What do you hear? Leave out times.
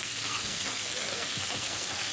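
Chicken thighs sizzling steadily on a hot flat-top griddle as the skin side sears.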